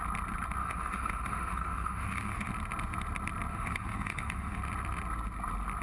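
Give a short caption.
ATV (four-wheeler) engine running steadily under way, with small changes in its low drone as the throttle varies.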